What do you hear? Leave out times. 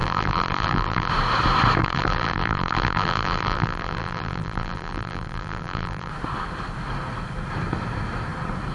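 Bicycle ridden fast over a rough dirt trail, with wind rushing over the mounted camera's microphone and a steady stream of knocks and rattles as the wheels hit bumps.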